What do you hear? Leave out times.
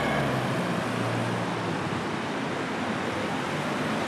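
Town street ambience on wet roads.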